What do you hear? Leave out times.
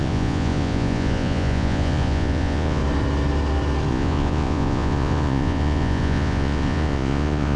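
Kawasaki Ninja 400's parallel-twin engine running hard under race load.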